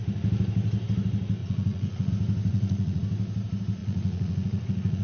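Honda Vario 150 scooter's single-cylinder engine idling steadily with an even low pulse.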